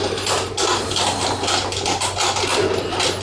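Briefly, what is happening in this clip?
Scattered small clicks, taps and rustles of a hand groping inside the robot's hollow body shell, working a quarter-inch wing nut and long bolt free.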